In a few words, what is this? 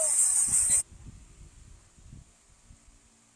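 voice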